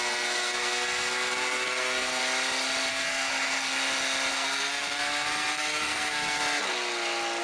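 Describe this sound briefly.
Portable fire pump engine running hard at high revs.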